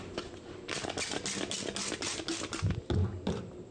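A cloth towel being handled and shaken by hand: a quick run of rustling, flapping swishes, about six a second. A couple of soft knocks on the counter follow near the end.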